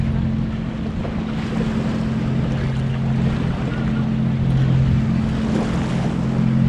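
A boat motor running at a steady idle, a low constant hum, with wind buffeting the microphone and water lapping.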